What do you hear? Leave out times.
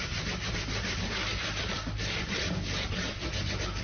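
Stiff stripping brush scrubbed hard back and forth over foam board in rapid rasping strokes, scraping off loose crumbs and roughening the surface into a rock texture.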